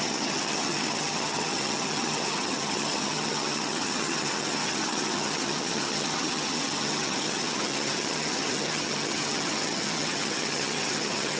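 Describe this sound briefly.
Steady rush of a cascading waterfall, water pouring over stepped rock ledges and churning into a pool.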